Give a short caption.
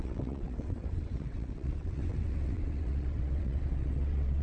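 Car engine and road noise heard from inside the cabin as the car climbs a steep mountain road: a steady low drone with some wind noise.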